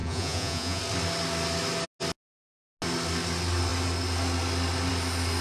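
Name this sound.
fogging machine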